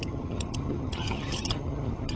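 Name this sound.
fishing reel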